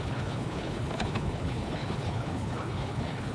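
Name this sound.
fishing tackle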